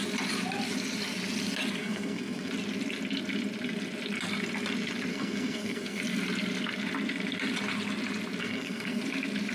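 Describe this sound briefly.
Hand-cut potato chips frying in a metal pot, a steady sizzle.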